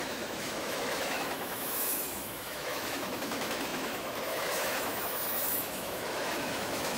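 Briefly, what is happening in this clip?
Double-stack container cars of a freight train rolling past close by: a loud, steady rumble with the clickety-clack of steel wheels over rail joints.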